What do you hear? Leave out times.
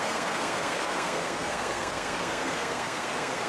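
Waterfall cascading over rock.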